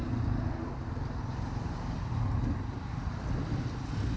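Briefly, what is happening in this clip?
Motorcycle engine running on the move, with wind noise on the microphone.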